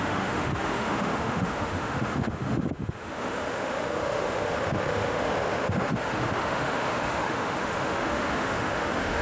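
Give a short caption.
Steady road-traffic noise of vehicles moving slowly in a city street, an even rush of engine and tyre noise with no clear single event.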